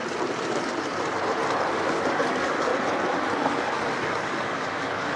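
Model railway train, a locomotive with a rake of coaches, rolling along the track close by: a steady rolling rumble that swells a little just after the start as the train comes near.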